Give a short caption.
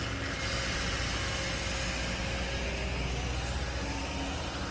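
Heavy diesel construction machinery running steadily, its engine note shifting and rising a couple of times as it is worked.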